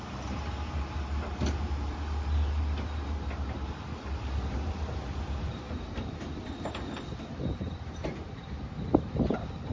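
A vehicle driving slowly over a dirt yard: a steady low engine and road rumble, heaviest in the first half, with a few scattered knocks and rattles.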